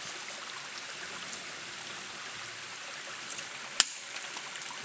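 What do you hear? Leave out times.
A stream running steadily.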